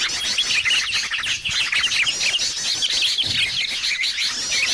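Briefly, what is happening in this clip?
Loud, dense chorus of sooty-headed bulbuls chattering, many birds calling over one another without a break. It is a noisy flock recording of the kind played as a lure to draw bulbuls in.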